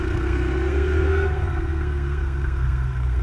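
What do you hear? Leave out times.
Small motorcycle engine heard from a helmet-mounted camera, its revs rising and falling over and over as it accelerates out of and slows into the circuit's tight corners, over a steady low rumble.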